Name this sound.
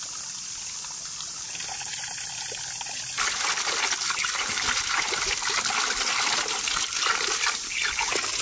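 running water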